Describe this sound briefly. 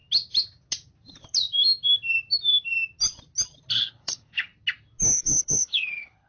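Male hill blue flycatcher (tledekan gunung) singing: bursts of rapid, high whistled warbling phrases with short pauses between them.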